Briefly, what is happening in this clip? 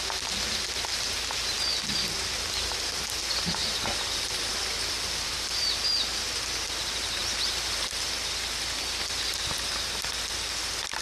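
Outdoor ambience.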